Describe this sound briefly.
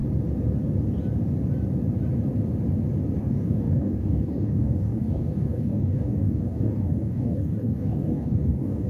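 Steady low rumble of a jet airliner's engines and rushing air, heard from inside the cabin during the climb after takeoff, with a faint steady hum over it.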